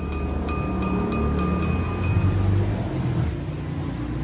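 A motor vehicle's engine running, with a low hum that wavers in pitch. Over it, a rapid ticking of about six a second stops a little past halfway.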